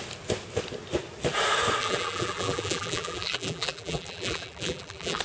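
Rustling and small clicks of a person moving and handling gear inside a fabric ground blind, with a denser rush of rustling from about one and a half seconds in lasting over a second.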